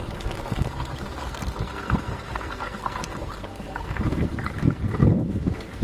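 Thick spent malt mash from a distillation pouring steadily out of a steam-water boiler's wide bottom drain tap into a metal bucket as it fills. It flows freely through the large-diameter tap without clogging.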